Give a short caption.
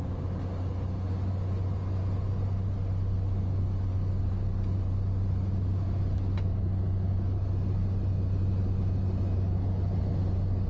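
Cabin sound of a single-engine Cessna Caravan turboprop going to takeoff power.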